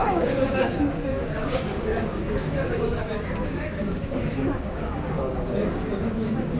Quartier du Biéreau, Ottignies-Louvain-la-Neuve, Belgique - Sandwich shop
Students waiting in a very long line, in a sandwich shop.
Ottignies-Louvain-la-Neuve, Belgium, 11 March 2016